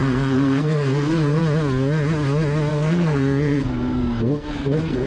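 Dirt bike engine pulling along a trail, its pitch wavering up and down with the throttle; it settles lower a little past the middle, drops briefly, then climbs again. It is heard through a GoPro fitted with a windscreen, which keeps the wind noise down.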